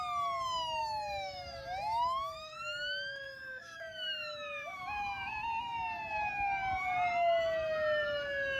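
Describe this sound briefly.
Several emergency-vehicle sirens wailing at once, their pitches rising and falling out of step with one another.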